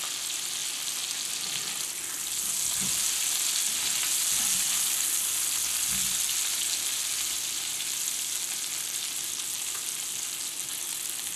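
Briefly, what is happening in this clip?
Boiled potato chunks sizzling steadily in hot oil and foaming butter in a frying pan, with a few soft knocks and scrapes as a slotted spatula turns them.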